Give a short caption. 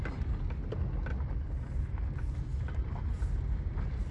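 Car driving slowly over a rough dirt street, heard from inside the cabin: a steady low rumble of engine and tyres with scattered short clicks and knocks.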